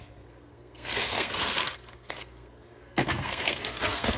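Newspaper packing crumpling and rustling as it is handled, in two spells: one about a second in and a sharper one starting about three seconds in.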